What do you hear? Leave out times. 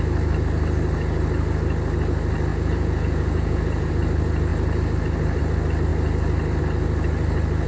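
Car engine idling steadily, a low even hum heard from inside the car.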